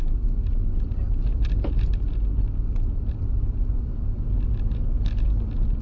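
Steady low rumble of a car driving on a wet road, heard from inside the cabin by a dashcam, with a faint steady hum and a few scattered light ticks.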